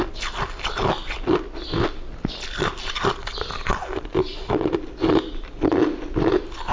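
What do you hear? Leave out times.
Frozen coloured ice cubes being bitten and chewed.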